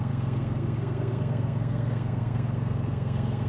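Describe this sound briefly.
ATV engine running steadily under load while the quad wades through a flooded, muddy trail.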